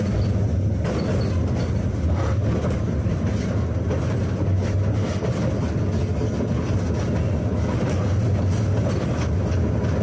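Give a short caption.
Steady running noise of a UKVZ KTM-28 (71-628-01) tram, heard from inside the passenger saloon as it travels along the street: an even rumble of wheels on rails.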